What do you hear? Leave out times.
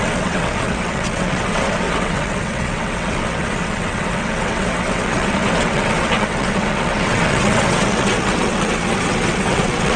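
A vehicle's engine running with a steady low hum under a continuous rush of heavy rain and water, heard from inside the cab while driving through a flooded road.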